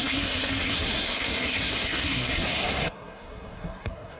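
Brook trout frying in oil in a cast-iron skillet, sizzling steadily and loudly, then cut off abruptly about three seconds in, leaving quiet outdoor background.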